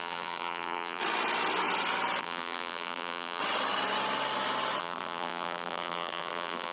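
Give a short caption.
Diesel tractor engines running hard under heavy load in a tractor tug-of-war, a loud, steady engine sound held throughout.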